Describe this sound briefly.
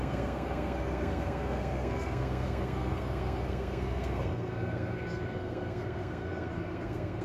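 Six-cylinder Gardner diesel engine of a 1982 Bristol RELL6G single-deck bus, heard from inside the saloon while the bus is under way.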